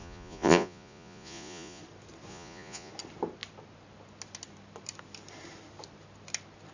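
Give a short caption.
Pliers and a motorcycle brake caliper half being handled while the caliper pistons are pulled out: a run of light clicks and taps.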